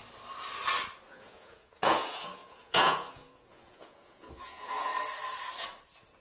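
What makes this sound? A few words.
drywall trowel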